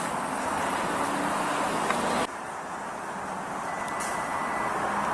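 CLRV (Canadian Light Rail Vehicle) streetcar rolling slowly around a track loop: a steady rumble and hiss of wheels and running gear with a faint motor hum. The level drops suddenly about two and a half seconds in, and a brief thin high tone sounds about four seconds in.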